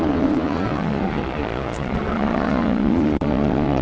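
Westland Wasp HAS1 helicopter flying overhead, its Rolls-Royce Nimbus turboshaft and rotor running with a steady droning tone that grows stronger about halfway through. The sound cuts out for an instant a little after three seconds in.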